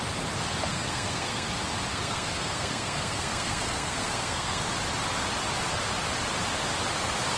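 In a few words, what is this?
wind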